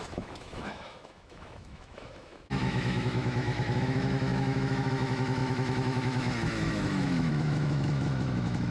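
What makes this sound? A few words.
snowmobile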